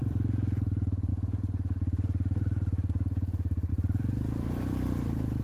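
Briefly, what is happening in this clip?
250cc Jinling ATV engine running steadily while the quad is ridden along a dirt track.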